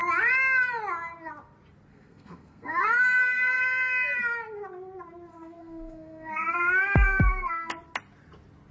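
Domestic cat meowing: about three long, drawn-out meows, each rising and then falling in pitch. A couple of low thumps and two sharp clicks come near the end.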